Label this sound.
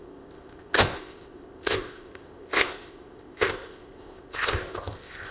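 slime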